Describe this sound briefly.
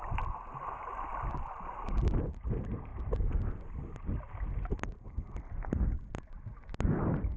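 Muffled water sounds from a camera held underwater: gurgling and sloshing, with irregular low surges as the swimmer moves through the water.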